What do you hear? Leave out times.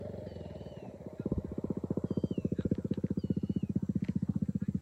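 Motorcycle engine with an aftermarket Akrapovic exhaust, its note falling in pitch and fading as the bike rides away down the runway.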